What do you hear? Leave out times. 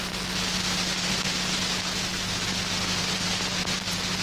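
Hiss and crackle of an old film soundtrack over a steady low hum.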